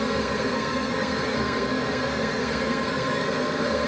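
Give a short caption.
Gas furnace running with its burners lit.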